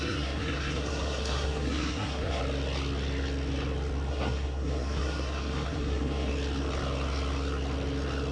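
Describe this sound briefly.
A ferry's engine running steadily: a deep, unchanging drone with a constant low hum, over the rush of the churning wake.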